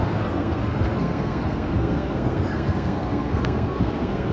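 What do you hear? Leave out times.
Busy outdoor crowd ambience: a steady rumble and hiss with an indistinct announcer's voice over loudspeakers and people talking.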